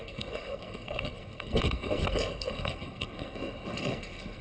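Scuffing and rustling of a person scrambling through a tight gap between boulders with a handheld camera, with a few sharp knocks about one and a half seconds in.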